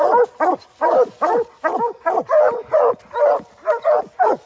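Several Treeing Walker coonhounds barking treed at the base of a tree, a steady run of chop barks at about three a second: the hounds have a raccoon up the tree.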